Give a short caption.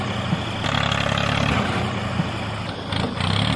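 A vehicle engine running, in several segments broken by brief drop-outs.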